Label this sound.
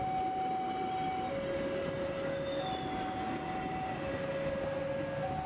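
level-crossing alarm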